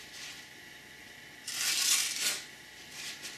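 Folded paper towel rustling briefly as it is handled and cut, loudest for about a second around one and a half seconds in, with fainter rustles before.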